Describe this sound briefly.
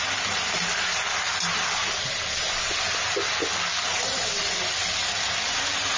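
Chopped chicken, onions and dried red chillies sizzling steadily in a black kadai as a steel ladle stirs through them, with a few short scrapes of the ladle against the pan.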